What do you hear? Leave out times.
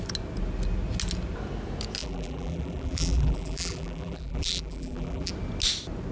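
LEGO Technic plastic parts clicking as gears are pushed onto axles and fitted into Technic beams: a dozen or so sharp, irregular plastic clicks and snaps.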